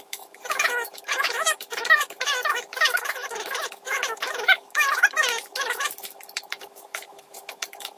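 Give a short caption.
A metal spoon clicking and scraping against a stainless steel bowl as dry flour mix is stirred.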